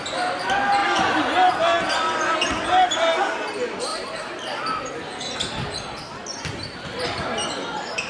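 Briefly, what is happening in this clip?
Basketball dribbled on a hardwood gym floor, its bounces echoing in a large hall over a constant mix of crowd and player voices.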